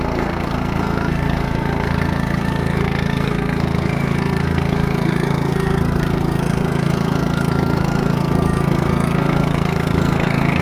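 Engine of a long, narrow motorboat running steadily under way, a constant low drone with a short break near the end.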